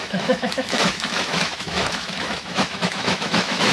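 Packing paper and cardboard rustling and crinkling in irregular bursts as a paper-wrapped roll of veneer is pulled up out of a cardboard shipping box.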